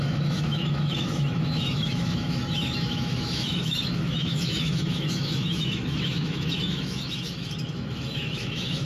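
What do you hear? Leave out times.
A roomful of caged budgerigars chattering and warbling, a busy, continuous twitter of many birds at once, over a low steady hum.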